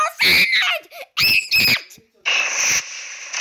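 A high-pitched voice making about three short wordless cries that glide up and down in pitch, followed by a steady hiss.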